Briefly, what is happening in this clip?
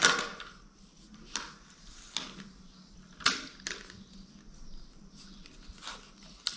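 Irregular clicks, taps and knocks of a hard plastic toy excavator part being handled and knocked about by a baby.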